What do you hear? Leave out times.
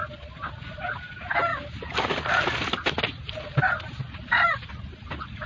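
Farm fowl calling over and over in short calls.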